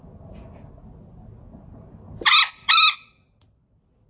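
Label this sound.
conure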